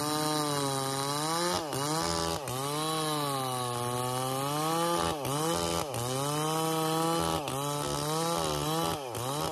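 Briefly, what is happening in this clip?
Stihl MS440 two-stroke chainsaw at full throttle sawing through a felled ylang tree trunk.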